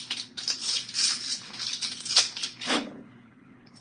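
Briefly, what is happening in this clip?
Hands working the pieces of a kid's wooden coin bank kit.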